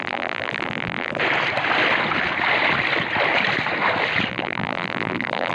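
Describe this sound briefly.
Fast-flowing muddy river water rushing and splashing around wading legs, a steady loud wash of water noise.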